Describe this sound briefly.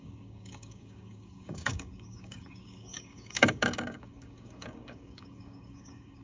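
Sharp knocks and a rattle from gear in a small fishing boat while a bass is played beside it.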